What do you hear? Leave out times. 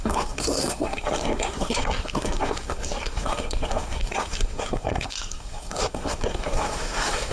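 A person eating large dumplings: a continuous run of wet chewing, biting and lip smacks, many small clicks close together.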